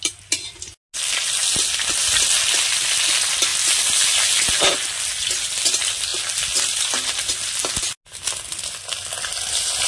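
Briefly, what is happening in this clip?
Food sizzling in hot oil in a pan, with stirring and scattered crackles. It comes in several short clips joined by abrupt cuts.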